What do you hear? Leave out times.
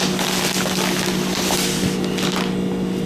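Plastic bag crinkling and rustling in irregular bursts as shirts are pulled out of it.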